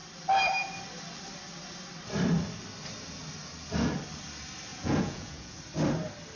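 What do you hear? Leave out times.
Steam locomotive pulling away.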